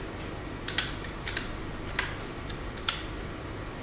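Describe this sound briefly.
Computer keyboard being typed on slowly, one key at a time: a quiet, irregular run of separate key clicks as a short exam code is entered.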